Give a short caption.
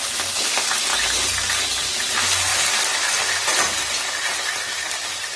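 Cut raw potatoes sizzling in hot oil in a steel kadhai, the hiss loudest just after they go in and slowly dying down.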